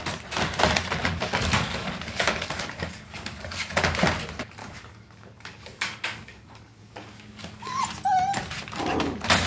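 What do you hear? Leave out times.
Young puppies whimpering and squeaking in short high calls, over many small clicks and scratches of paws and bodies shuffling.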